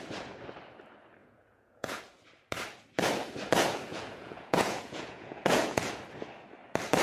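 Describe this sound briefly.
Nico Cosmic Smash 104-shot fireworks battery firing.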